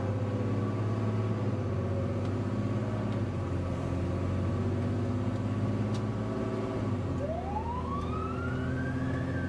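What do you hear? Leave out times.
Fire engine driving under way, its engine running steadily.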